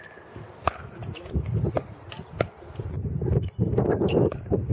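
Pickleball paddles striking a plastic ball in a rally: sharp pops, roughly one a second. A low rumbling noise builds up under them in the second half.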